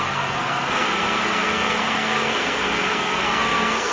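Metal lathe running while turning a large aluminium cylinder: a steady machine hum with a faint high whine, shifting slightly about a second in and again near the end.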